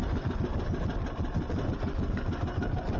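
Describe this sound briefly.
Outrigger boat's engine running steadily under way through choppy water, with water splashing along the hull.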